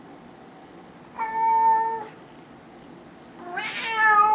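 Domestic cat meowing twice, two drawn-out meows each just under a second long and about two seconds apart. The first is held at one pitch, and the second slides up in pitch as it begins.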